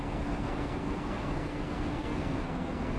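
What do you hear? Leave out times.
Suzuki GSX-R sportbike's inline-four engine running steadily at highway cruising speed under heavy wind rush on the microphone.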